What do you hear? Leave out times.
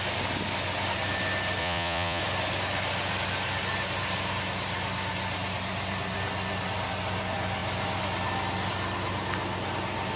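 Early-1970s Chevrolet Custom/10 truck's engine idling steadily.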